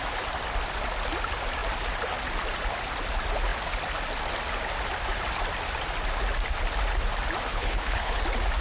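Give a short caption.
Mountain stream rushing over rocks.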